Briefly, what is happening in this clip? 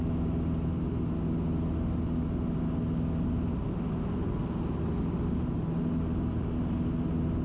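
Cessna 150's Continental O-200 four-cylinder engine and propeller running steadily in flight, heard inside the cockpit as a loud, even drone with airflow noise.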